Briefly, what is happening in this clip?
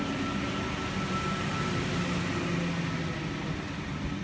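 Double-deck V-set electric intercity train rolling in alongside the platform and slowing, its running gear and motors making a steady rumble with faint humming tones that step in pitch.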